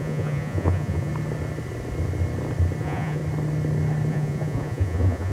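Low steady hum with soft, irregular low bumps and rubbing: handling noise of a camcorder held right up against a baby's face. A brief faint breathy sound about three seconds in.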